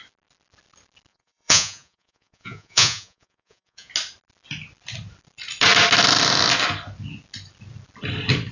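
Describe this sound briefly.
Plastic K'nex pieces being handled and snapped together: scattered sharp clicks and short rattles.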